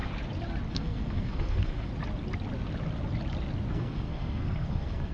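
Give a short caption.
River water lapping and trickling against a stone bank: a steady faint wash with many small scattered clicks and splashes over a low rumble.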